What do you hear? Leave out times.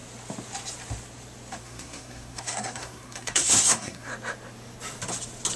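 A cat's claws catching and scratching on a carpeted cat tree and its rope-wrapped posts as it climbs: a run of small scratches and clicks.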